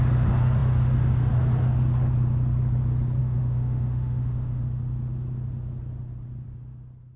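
Nissan 370Z's 3.7-litre V6 idling steadily through an aftermarket stainless-steel axle-back exhaust, heard right at the tailpipe as a deep, even drone. It fades out near the end.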